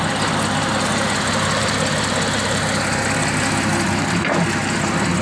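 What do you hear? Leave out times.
Steady low hum of an idling car engine.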